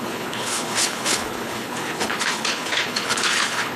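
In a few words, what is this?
paper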